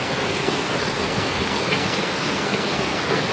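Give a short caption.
Steady rain falling: an even hiss throughout.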